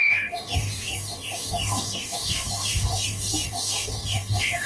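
A bird calling in the background: a faint, rapid, even series of short falling chirps, about four or five a second.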